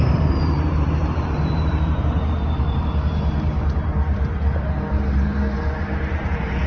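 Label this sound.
engine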